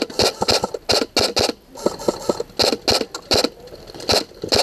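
Airsoft gunfire at close range: an uneven string of sharp pops and clacks, about three a second, with a couple of short pauses.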